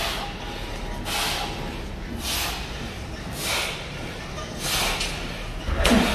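A man exhaling hard and rhythmically with each cable-machine rep: six short, forceful breaths about one a second.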